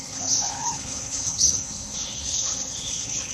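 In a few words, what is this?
bird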